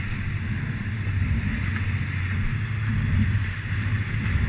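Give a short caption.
Twin Suzuki 350 V6 four-stroke outboard motors running steadily at cruising speed with the boat underway, a low, even engine drone under the hiss of water rushing past the hull.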